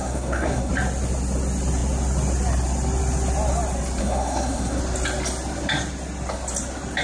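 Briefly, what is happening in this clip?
Sharp metal clanks as steel loading ramps are set on a tow truck's flatbed.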